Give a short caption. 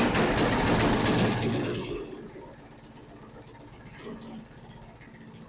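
A Tecumseh 10.5-horsepower snowblower engine, choked, comes in suddenly and runs loud.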